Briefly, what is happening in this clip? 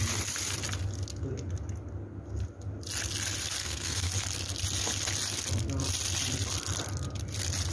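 Clear plastic bag lining and a plastic glove crinkling and rustling in irregular bursts as a hand rummages through dried mango slices.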